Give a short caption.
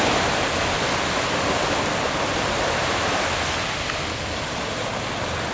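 Small Atlantic waves breaking and washing up a sandy beach.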